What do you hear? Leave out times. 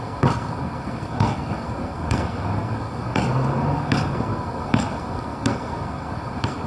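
Basketball dribbled on an asphalt court.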